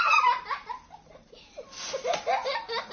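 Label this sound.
children laughing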